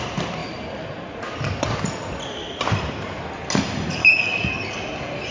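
Badminton rally: racket strings hitting the shuttlecock with sharp cracks every second or so, mixed with footsteps and sneaker squeaks on the hardwood court. A clear squeak sounds about four seconds in.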